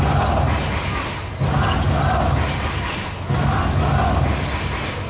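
Live basketball game sound in an indoor arena: crowd noise, with the ball bouncing on the court.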